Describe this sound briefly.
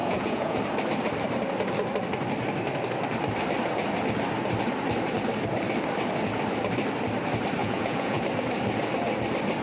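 Large crowd of school basketball supporters cheering and chanting together, a loud, steady wall of voices filling a packed indoor gym.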